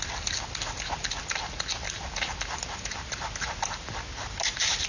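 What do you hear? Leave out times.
Lop-eared rabbit crunching a green apple.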